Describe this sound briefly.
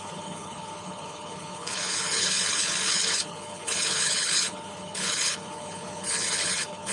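A jasper cabochon being ground wet against a spinning lapidary wheel. A steady motor hum runs under a hissing scrape that starts and stops over and over as the stone is pressed onto the wheel and lifted off.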